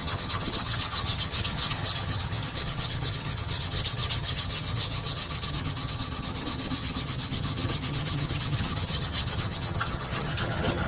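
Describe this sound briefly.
Sandpaper rubbed by hand in fast short strokes along a KA-BAR knife's steel blade, sanding off pitting and old finish to bare metal.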